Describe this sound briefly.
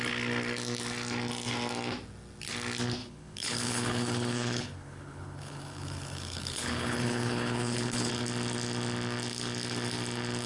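High-voltage arc buzzing and crackling as it jumps through the cracks in a tablet's glass screen and burns it. The arc comes in runs.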